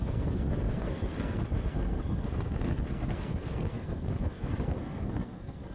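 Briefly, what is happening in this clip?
Pit bike ridden at road speed: heavy wind buffeting on the rider's camera microphone with the small engine running underneath.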